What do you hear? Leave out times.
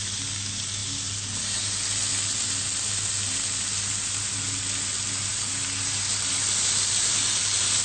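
Raw pork belly slices sizzling in a hot nonstick frying pan.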